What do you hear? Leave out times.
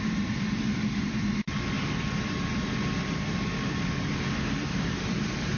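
Rice mill processing machinery running: a loud, steady mechanical drone with a low hum and a fainter higher whine that comes and goes.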